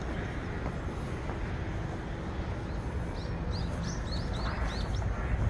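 Steady low outdoor rumble, with a quick run of about ten short, high, rising bird chirps a little past halfway.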